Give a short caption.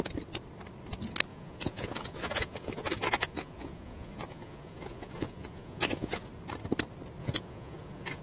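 Light clicks and taps of thin wooden jigsaw puzzle pieces being picked up, slid and set down on a table.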